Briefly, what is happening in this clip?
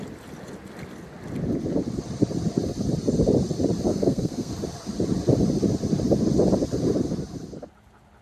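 Several dogs wading and splashing through shallow water, with wind on the microphone.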